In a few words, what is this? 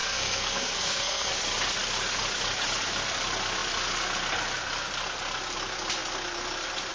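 tractor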